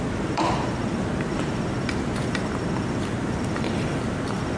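Small spoon clicking and scraping against a baking powder tin and a plastic toy submarine as powder is scooped into the sub. One sharp click about half a second in, then faint scattered ticks and scrapes.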